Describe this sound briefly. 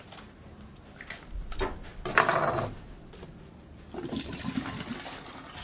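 Stainless steel knife chopping and shaving the husk of a green young coconut.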